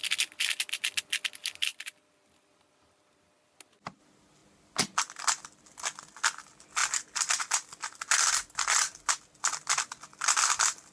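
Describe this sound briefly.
A 3x3 speedcube being turned fast: rapid plastic clicking and clattering of the layers in dense runs.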